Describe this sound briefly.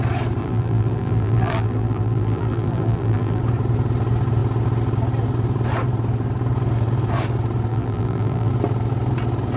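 Portable engine-driven drum concrete mixer running steadily.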